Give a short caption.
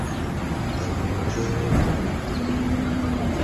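Steady hum of car and traffic noise.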